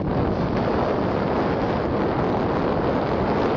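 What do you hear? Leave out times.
Steady wind rushing over the microphone of a camera moving at speed down a road, with no engine tone heard.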